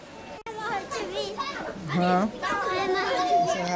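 Children's voices: chattering and calling, with one long drawn-out call near the end.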